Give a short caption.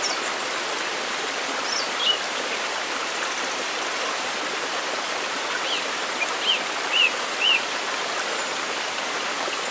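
Steady rush of a small woodland waterfall and stream, with birds chirping here and there in short runs of two or three notes.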